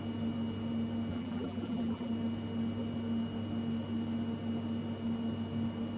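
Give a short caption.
Steady machine hum with a constant high-pitched whine above it, unchanging throughout.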